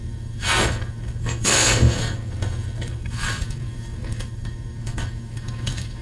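Hand tools being handled and set down on a wooden board: a few knocks and scrapes as a steel ruler is laid down and a pipe cutter is picked up. The loudest knock comes about one and a half seconds in, and there are light clicks near the end.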